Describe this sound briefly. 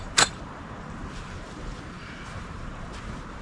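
Tent-pitching gear being handled: a few sharp clicks and clinks.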